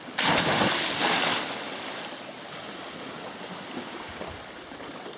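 A person diving from a rock into the sea: one loud splash about half a second in, lasting about a second. It is followed by softer churning and lapping water as he surfaces and swims.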